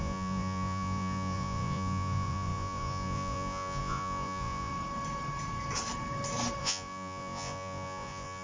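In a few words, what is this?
arc welder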